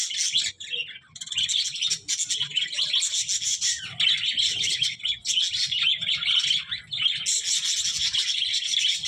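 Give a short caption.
A flock of budgerigars chattering and warbling, a dense, continuous twittering with only a few brief pauses.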